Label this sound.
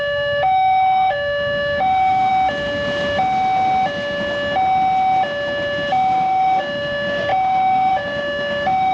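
level crossing alarm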